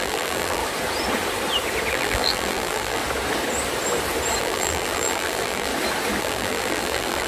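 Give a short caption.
Shallow mountain river running steadily over a stony bed, a continuous rush of water. Small birds chirp now and then above it, with a quick run of chirps late on.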